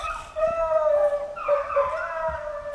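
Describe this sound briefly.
A pack of deer hounds baying together in long, overlapping howls, nearly all of them opening right after being let out, a sign the dogs have struck the deer's scent.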